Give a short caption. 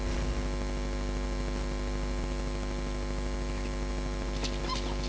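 Steady electrical mains hum with a stack of even overtones, carried on the sound system's feed.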